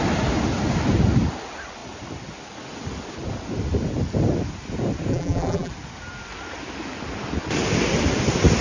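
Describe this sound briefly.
Ocean surf breaking and washing up the sand, with wind buffeting the microphone in uneven gusts.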